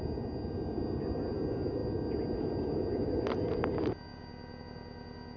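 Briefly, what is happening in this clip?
Steady jet engine and airflow noise aboard the climbing White Knight carrier aircraft, powered by twin turbojets, with a few sharp clicks.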